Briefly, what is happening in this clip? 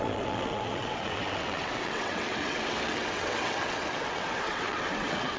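Freight train headed by a BB 75000 diesel locomotive passing.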